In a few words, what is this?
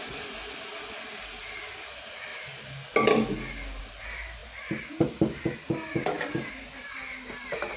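frying food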